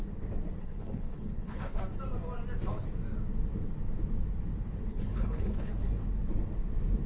Yangmei, Taoyuan County - An uncomfortable process
In the compartment, An uncomfortable process, It is very regrettable, Dialogue in the compartment